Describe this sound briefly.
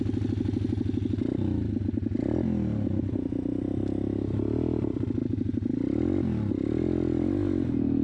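125cc motocross bike engine running as it is ridden over rough grassy ground, its pitch rising and falling with the throttle.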